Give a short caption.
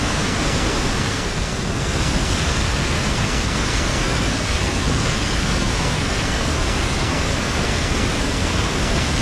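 Falling water of the Bridal Veil Falls crashing onto the rocks and whitewater at close range.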